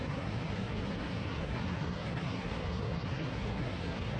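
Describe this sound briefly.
Dam spillway with its gates open: water pouring down the spillway, a loud, steady rush.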